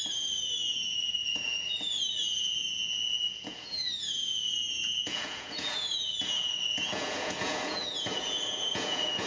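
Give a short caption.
Whistling fireworks going off in quick succession.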